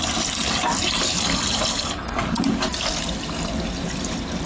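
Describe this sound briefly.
Tap water pouring into a steel bowl of rice in a sink and swished by hand as the rice is rinsed, the flow coming and going in stretches.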